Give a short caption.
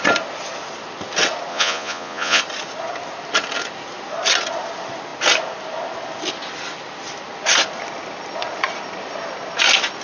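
Steel spade scooping soil and throwing it back into a planting hole.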